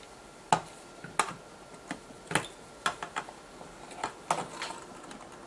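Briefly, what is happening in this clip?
Side cutters snipping the excess leads of freshly soldered electrolytic capacitors on a circuit board.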